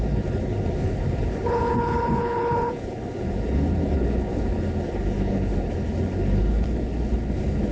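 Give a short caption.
Car driving along city streets, a steady low engine and road rumble.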